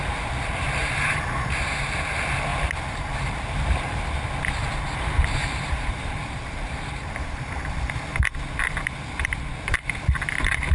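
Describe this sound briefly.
Wind and water rushing past a wakeboarder's camera while he is towed behind a boat, a steady rushing noise.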